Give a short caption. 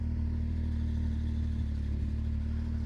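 Can-Am Maverick X3 turbo side-by-side's three-cylinder engine running at a steady idle.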